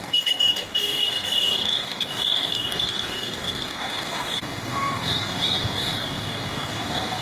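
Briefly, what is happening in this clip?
Busy outdoor fair ambience: background voices and traffic noise that grow louder, with vehicle horns tooting several times.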